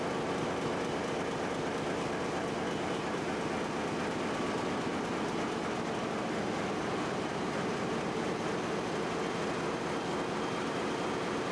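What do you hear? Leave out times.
Loud, steady engine-room noise from a Great Lakes freighter's diesel machinery running: a dense, even drone with faint high whines on top that holds at one level throughout.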